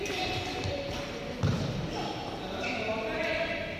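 Indistinct voices echoing in a large indoor sports hall, with one sharp thud about one and a half seconds in.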